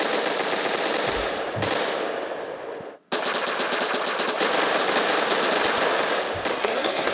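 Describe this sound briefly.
Automatic gunfire in long continuous bursts.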